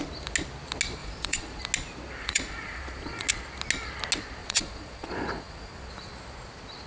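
Carbon-steel fire striker struck down against a flint, about ten sharp scraping clicks roughly two a second with a short pause about two and a half seconds in. A faint rustle of hands on the flint and tinder follows near the end.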